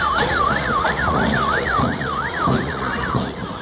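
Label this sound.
siren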